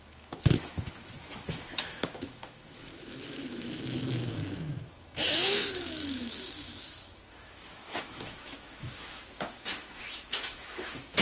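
Lego Technic Bungee Blaster, a rubber-band-powered toy dragster, being wound back and let go on a laminate floor several times. There is clattering plastic clicking while it is handled and wound. Each release brings a burst of wheel whir that falls in pitch as the rubber band unwinds.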